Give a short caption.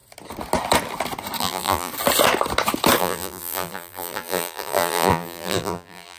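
A toy's blister pack being opened by hand: the card backing is torn and peeled away from the clear plastic shell, which crinkles and crackles. A few short rustles come first.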